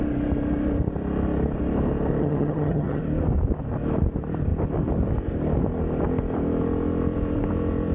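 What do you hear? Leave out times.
Dirt bike engine running while riding along a trail.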